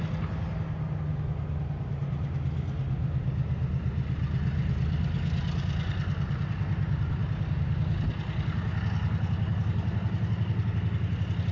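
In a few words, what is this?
diesel locomotive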